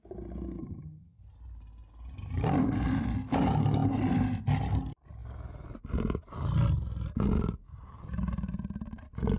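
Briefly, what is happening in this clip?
A big cat growling and roaring in a long series of rough, loud calls.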